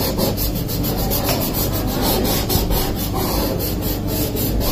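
Folded paper rubbed rapidly back and forth over graphite pencil shading on drawing paper, blending it: a faint, quick rubbing in many short strokes.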